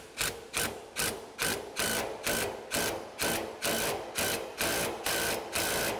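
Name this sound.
impact wrench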